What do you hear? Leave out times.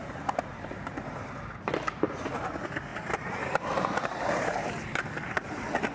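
Skateboard wheels rolling and carving on the smooth concrete of a skate bowl, a steady rough rolling noise with many sharp clicks and knocks from the board.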